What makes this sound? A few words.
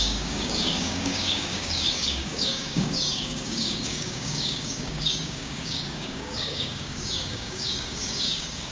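bird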